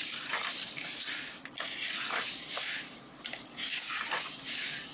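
Pages of an old paperback book being handled: a hand turns the page and smooths it flat, giving a series of paper rustles and swishes with a few sharp crinkles.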